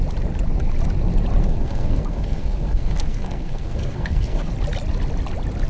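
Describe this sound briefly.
Wind buffeting the microphone.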